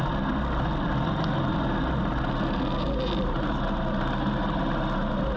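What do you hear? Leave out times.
A vehicle's engine running steadily, heard together with road noise, the sound heavy in the low end and unchanging.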